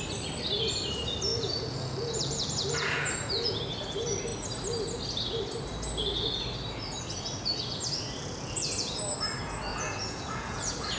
Avenue Nekkersgat, Uccle, Belgique - finally peace 5
Région de Bruxelles-Capitale - Brussels Hoofdstedelijk Gewest, België - Belgique - Belgien, 22 March 2020